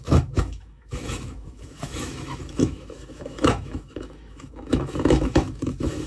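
Packing tape on a cardboard box being cut and worked open with scissors: a string of sharp clicks, taps and scrapes with cardboard rustle. The loudest knock comes about three and a half seconds in, and a quick run of clicks comes near the end.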